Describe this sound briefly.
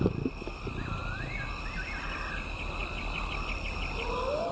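Night insect chorus.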